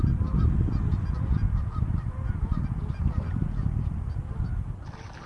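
Geese honking repeatedly over a loud low rumble that fades toward the end, with a brief hiss about four and a half seconds in.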